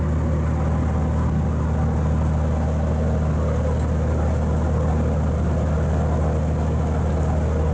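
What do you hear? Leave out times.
Sea Bass water bus's engine running with a steady low drone while cruising, with water churning in the propeller wash behind the stern.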